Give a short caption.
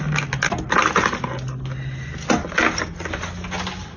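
Stiff clear plastic blister packaging being handled and pried open: rapid crackling and clicking in runs.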